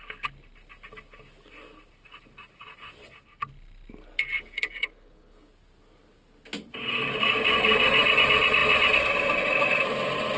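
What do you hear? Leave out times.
Light clicks and taps of hands at the machine.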